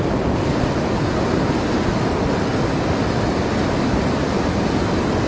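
Fast-flowing river current rushing steadily over a rocky bed.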